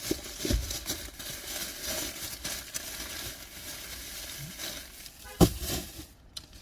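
Rustling and crinkling as things are handled and rummaged through inside a car, with a knock about half a second in and a sharper one about five and a half seconds in; it goes quieter near the end.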